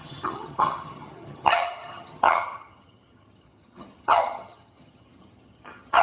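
French bulldog barking: about half a dozen short barks at uneven intervals, with quiet gaps between them.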